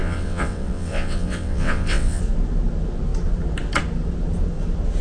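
Push-button light switches on a metal wall panel clicking as they are pressed, in a quick run of clicks in the first half, then two more about three and a half seconds in, over a steady low hum.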